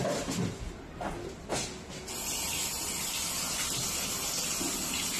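A few light knocks, then a kitchen tap turned on about two seconds in, running water steadily into the sink.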